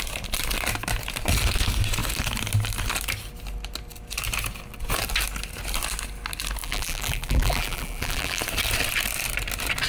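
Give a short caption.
Crinkling and tearing of MRE packaging: foil-laminate pouches and a plastic bag handled and torn open in irregular bursts.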